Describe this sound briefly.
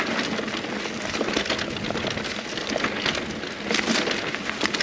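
Mountain bike knobby tyres rolling over dry dirt and leaf litter on singletrack, with a continuous irregular crackle and rattle from the bike over small bumps.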